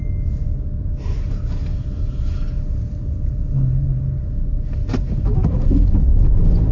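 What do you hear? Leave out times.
Inside a car's cabin: the car waits with a low steady engine hum.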